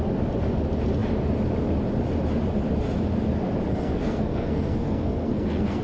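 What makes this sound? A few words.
subway train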